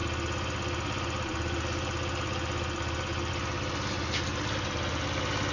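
Scooter engine idling steadily on its warmed-up automatic choke, with a brief rise in revs near the end. The owners suspect the carburettor's accelerator pump is at fault.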